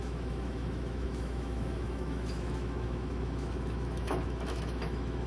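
The engine of the heavy machine lifting a concrete cesspool ring on chains, running steadily with a low rumble, with a few sharp clinks, one at the start and another about four seconds in.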